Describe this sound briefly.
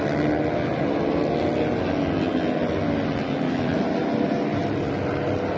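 Racing motorcycle engines at high revs, several bikes overlapping, their pitch sliding up and down as they brake and accelerate through the corners.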